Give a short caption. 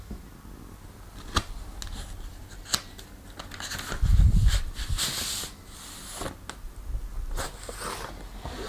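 A vinyl LP's cardboard jacket and paper inner sleeve being handled and slid apart, with irregular rustling and scraping and a few small clicks and knocks.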